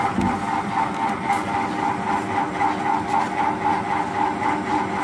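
Steady machine-like hum with a tone that pulses about four times a second, and one low thump about half a second in.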